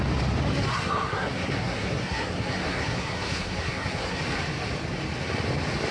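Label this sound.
boat engine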